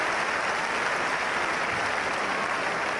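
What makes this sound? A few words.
crowd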